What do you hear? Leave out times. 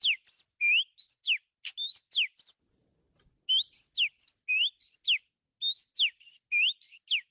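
Oriental magpie-robin (kacer) singing.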